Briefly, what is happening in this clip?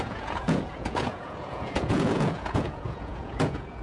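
Fireworks display.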